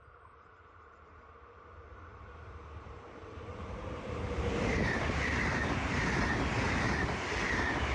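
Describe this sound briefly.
Yellow NS double-deck electric passenger train approaching and passing close by on the near track.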